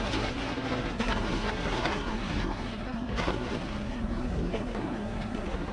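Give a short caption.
Steady drone of a motorboat engine running, with low wind rumble on the microphone.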